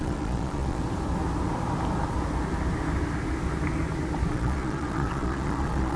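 Steady low rumble of a distant diesel freight train approaching, led by a GE ES44DC locomotive.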